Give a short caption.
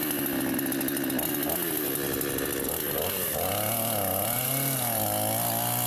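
Huter BS-45 two-stroke petrol chainsaw sawing through a birch log.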